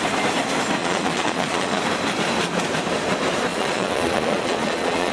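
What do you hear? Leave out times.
Freight cars of a passing train rolling by on steel wheels: a steady, loud noise of wheels on rail as container well cars, gondolas and a tank car go past.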